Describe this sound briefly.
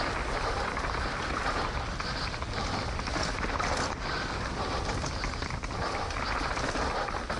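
Wind buffeting the microphone over the clatter of a mountain bike riding fast down a rough dirt trail: a steady low rumble with frequent knocks and rattles as it hits bumps.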